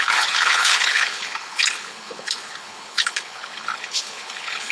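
Plastic straw being worked up and down through ice in a fountain-drink cup, giving scattered sharp clicks and crunches, then sipping through the straw.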